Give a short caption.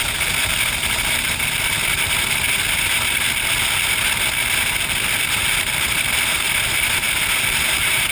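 Jet boat running steadily at speed on a river: an even engine and water-jet drone mixed with the rush of water past the hull, with no change in pace.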